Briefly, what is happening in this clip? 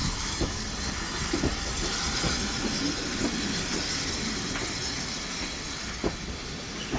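Railway train running in.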